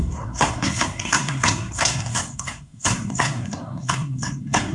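Tarot deck shuffled by hand: a string of irregular sharp card slaps and taps, over a low steady hum.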